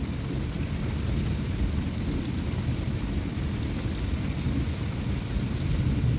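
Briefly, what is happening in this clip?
Heavy rain hissing down over the steady low rumble of a long freight train's open-top wagons rolling past.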